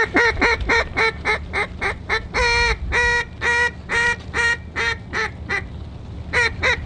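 Duck call blown in a series of quacks, about three to four a second, with one longer drawn-out quack about two and a half seconds in, a short pause, then a quicker run near the end. It is calling to ducks passing overhead to turn them toward the decoys.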